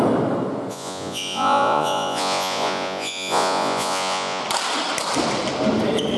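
Basque pelota rally in an indoor court: the hard pelota ball cracks off the players and the walls about once a second, the loudest just after the start, each crack echoing through the hall. Shoes squeak on the court floor between shots, and voices can be heard.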